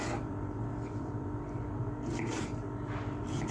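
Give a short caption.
A spoon scraping and knocking lightly in a frying pan a few times, over a steady low hum.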